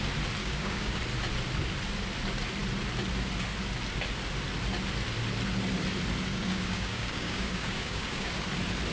Light rain outside, water drips, dishes clack in the kitchen. Rain intensifies and clears again. Bird chirps.
Zoom H2n, 2CH, set on a shelf near open balcony door.
Hlavní město Praha, Praha, Česká republika